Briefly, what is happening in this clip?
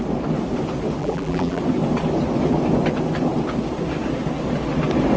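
Rain falling in a thunderstorm: a continuous low rumble with many small pattering hits on top, steady throughout.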